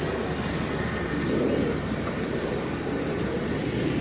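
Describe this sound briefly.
Jet aircraft flying over at night, a steady low rumble that swells a little and fades again.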